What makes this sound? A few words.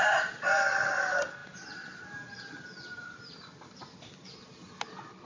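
rooster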